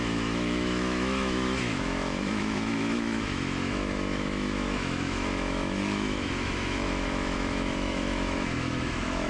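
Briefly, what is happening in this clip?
450cc four-stroke single-cylinder dirt bike engine under way.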